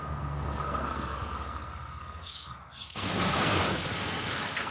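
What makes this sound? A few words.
compressed air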